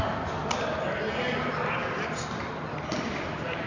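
A baseball landing in a leather glove with one sharp pop under a second in, over voices echoing in a large indoor hall.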